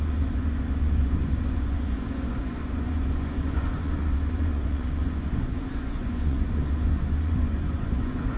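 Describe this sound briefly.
A Halifax Transit passenger ferry's engines run steadily under way, giving a constant low drone with a steady hum above it.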